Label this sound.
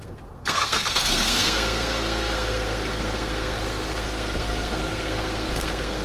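car engine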